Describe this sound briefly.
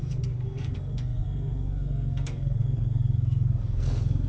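Low, steady background rumble that slowly grows louder, with a few faint clicks.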